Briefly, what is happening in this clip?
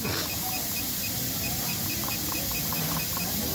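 SunStar industrial sewing machine control panel beeping as a button is held down, scrolling a setting value down.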